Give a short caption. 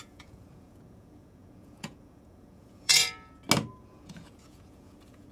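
Kitchen handling sounds of a metal potato ricer pressing cooked potatoes: scattered clicks and knocks.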